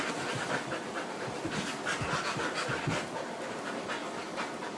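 Siberian huskies play-wrestling: faint dog panting with light scuffling, and a brief knock about three seconds in.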